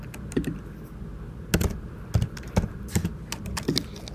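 About eight quiet, irregular clicks as a sum is keyed into a computer calculator on keys or buttons.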